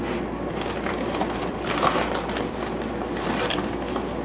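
Plastic measuring cup scooping granulated sugar from a paper sugar bag: paper rustling and sugar grains scraping, in several short irregular rustles.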